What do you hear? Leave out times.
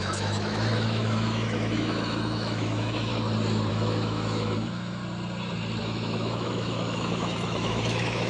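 Small crawler bulldozer's diesel engine running steadily under load as it pushes fill.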